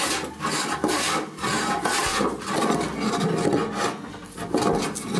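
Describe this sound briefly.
Metal hand plane shaving a laminated poplar and red oak benchtop, pushed at an angle across the glued-up strips to flatten it.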